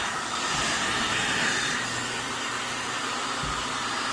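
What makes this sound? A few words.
hair dryer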